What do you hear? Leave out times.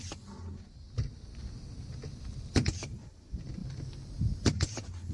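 Pneumatic framing nailer firing nails through new plywood roof decking.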